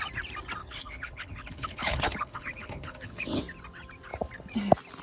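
Young chickens (pullets) clucking and calling in short notes, mixed with scattered knocks and rustling. There is a sharp knock near the end.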